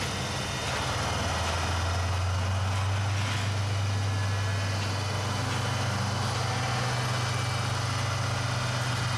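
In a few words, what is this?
diesel locomotive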